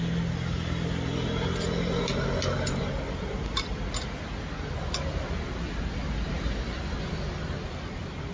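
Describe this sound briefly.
Spoon and fork clinking against a ceramic plate a dozen or so times, short sharp clicks scattered through.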